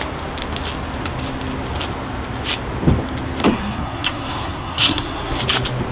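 Ford Focus RS Mk2's driver's door being unlatched and opened: a few sharp clicks and knocks, the loudest about five seconds in, over a steady low hum.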